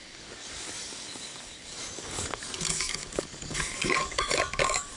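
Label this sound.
thermos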